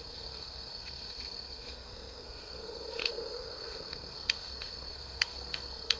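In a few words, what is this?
insect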